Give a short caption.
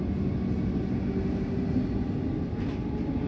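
Inside an EDI Comeng electric suburban train running along the line: the steady rumble of wheels on rail under the whine of the traction motors, whose pitch drifts a little with speed.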